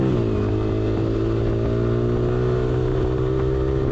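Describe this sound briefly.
Yamaha R15M's single-cylinder 155 cc engine under way as the motorcycle accelerates through the gears.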